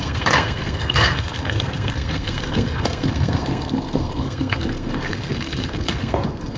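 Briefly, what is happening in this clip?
A pot of tomato rice and potatoes simmering while a spatula stirs it, scraping and tapping against the pot.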